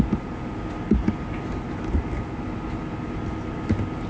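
A few isolated computer keyboard key presses, single sharp taps spaced irregularly, over a faint steady hum.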